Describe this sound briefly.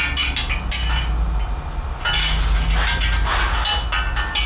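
Metal hand tools clicking and clinking against a balance shaft bearing installer in a bare engine block as it is worked with a wrench. The clicks come in three irregular bursts over a steady low hum.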